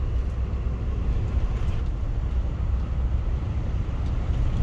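Steady low road and engine rumble inside a camper van's cab, cruising at about 80 km/h on cruise control.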